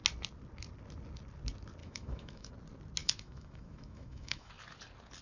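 Wood campfire crackling, with irregular sharp pops over a low rumble.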